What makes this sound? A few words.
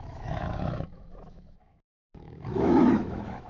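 tiger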